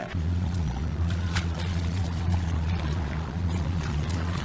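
Water lapping and splashing against a concrete seawall, over a steady low rumble.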